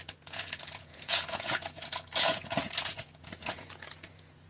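A foil hockey-card pack being torn open and its wrapper crinkled, in a run of sharp rustling bursts, the loudest about two and a half seconds in.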